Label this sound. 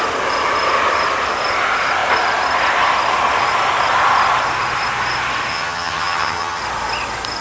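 insect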